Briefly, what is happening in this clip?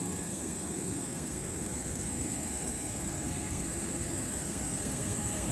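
Jet engine noise from a Boeing 737-800's CFM56 turbofans, a steady rushing noise that swells and fades slightly.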